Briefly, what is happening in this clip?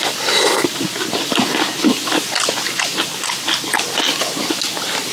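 Close-miked chewing and crunching of steamed skate, its crunchy cartilage, and crisp bean sprouts and minari, with many small wet clicks and smacks of mouths eating.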